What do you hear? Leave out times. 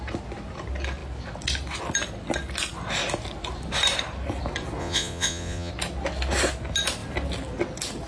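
Wooden chopsticks clicking and scraping against a ceramic bowl of fried rice in many short, irregular taps while the food is eaten, with close-up eating sounds between.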